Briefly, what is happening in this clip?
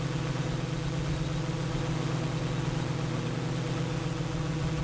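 Steady hum of an XAircraft 650 Pro multirotor's electric motors and propellers, picked up by the camera on the airframe in flight.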